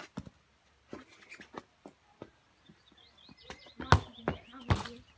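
A football being struck for a left-foot shot: scattered light taps, then two loud thumps about a second apart near the end.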